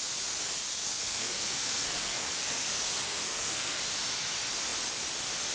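Steam cleaner's wand jetting steam in a loud, steady hiss.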